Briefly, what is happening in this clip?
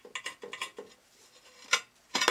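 Scraping and light knocks.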